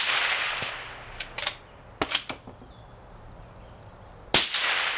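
Two suppressed .308 rifle shots through a SIG TiN Can 3D-printed titanium suppressor, about four and a half seconds apart, each a sharp report with a short echo trailing off. Between them come two quick sets of metallic clicks from the bolt being cycled.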